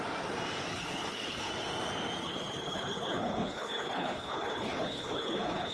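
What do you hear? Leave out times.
Shockwave jet truck's three jet engines running up while it stands on the runway.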